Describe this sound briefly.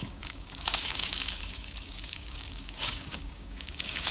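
Hands poking and squeezing slime studded with small beads.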